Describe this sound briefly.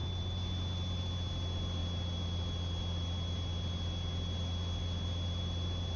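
Cessna 182T's engine and propeller droning steadily inside the cabin on final approach, a low, even hum with a thin steady high-pitched whine above it.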